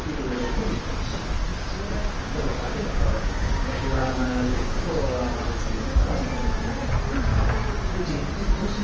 dry garden, Daisen-in, Kyoto - facing ocean
... a single plum flower
blossoming beyond time
gardens sonority